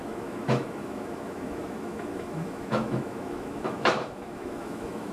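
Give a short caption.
Oxy-fuel cutting torch flame burning with a steady hiss while several clunks and knocks come from the torch being handled.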